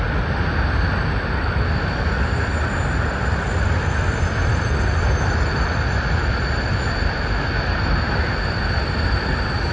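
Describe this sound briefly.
Twin-engine jet airliner climbing overhead at altitude: a steady, distant low engine rumble.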